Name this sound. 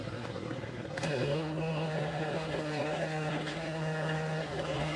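small engine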